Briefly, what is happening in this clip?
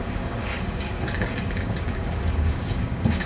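Tram wheels squealing on curved track as a Ganz articulated tram slowly hauls a new Siemens Combino NF12B tram, over a steady rolling rumble.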